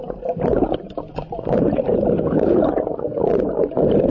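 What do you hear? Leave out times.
Underwater sound through a camera housing: a muffled, constant rush of water and gurgling with scattered clicks and knocks as the diver moves.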